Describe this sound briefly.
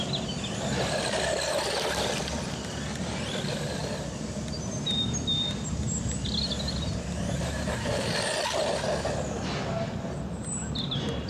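FTX Tracer brushed-motor RC buggy running laps on a dirt track.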